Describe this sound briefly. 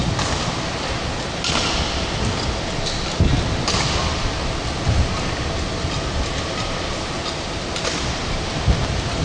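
Badminton rally.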